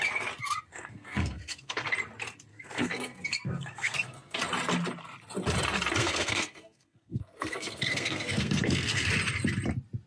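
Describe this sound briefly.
Metal knocks, clanks and scraping from a car differential and the tools used on it as it is handled under the car, coming in irregular bursts.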